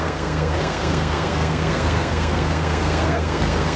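Tour boat's engine running at a steady cruising hum, under a constant rush of water and wind as the boat moves along.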